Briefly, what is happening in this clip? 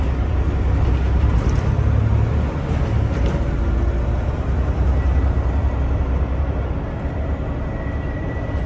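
Scania OmniDekka double-decker bus heard from the upper deck while under way: a steady low engine drone with road noise and interior rattles.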